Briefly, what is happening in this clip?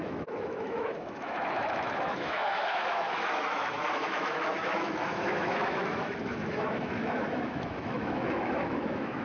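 Mitsubishi F-2 fighter's single General Electric F110 afterburning turbofan, a loud continuous jet roar as the aircraft maneuvers overhead. The roar swells and fades with its passes and takes on a sweeping, phasing sound in its latter part.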